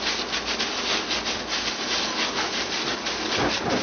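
Plastic-gloved hands squishing and patting raw ground beef into a burger patty. The gloves crinkle in faint, irregular little crackles and clicks.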